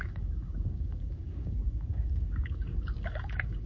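Shallow muddy water sloshing and gurgling around a person's body and arm as he feels down into a burrow underwater, over a steady low rumble.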